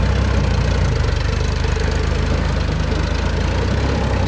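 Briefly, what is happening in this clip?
Sonalika Worldtrac 60 RX tractor's diesel engine running steadily as it pulls a rotary tiller through flooded paddy mud.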